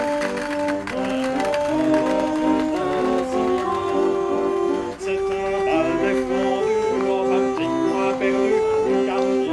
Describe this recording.
Orgue de Barbarie, chanson parisienne, world listening day